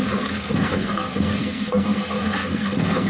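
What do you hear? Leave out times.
Steel spoon stirring and scraping a frying onion-and-tomato masala in a metal pot, in quick irregular strokes over the sizzle of hot oil.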